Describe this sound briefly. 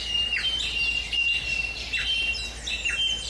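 Mixed birdsong from many birds chirping.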